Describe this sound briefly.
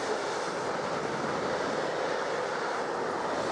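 A train running past on the rails, a loud steady rush of wheel and rolling noise.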